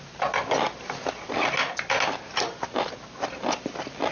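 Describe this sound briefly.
A person chewing a crisp mouthful of seasoned hijiki seaweed with bean sprouts: irregular crunchy crackles and clicks with each bite.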